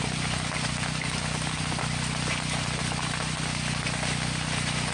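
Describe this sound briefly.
Steady rain falling, heard as an even hiss of fine drops, over a steady low hum.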